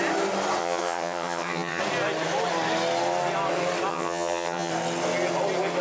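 Engines of several stock autocross cars racing on a dirt track, revving up and down in pitch, with a voice heard alongside.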